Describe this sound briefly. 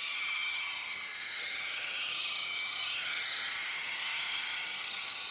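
Steel chef knife blade being ground on a spinning grinding wheel: a loud, high-pitched grinding screech with wavering pitch.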